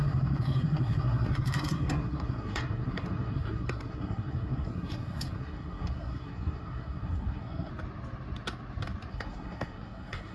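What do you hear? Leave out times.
Light metal clicks and clinks of hand tools against a stripped-down petrol chainsaw.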